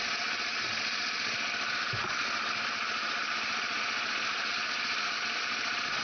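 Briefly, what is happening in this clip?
Yamaha TW200's single-cylinder four-stroke engine idling steadily.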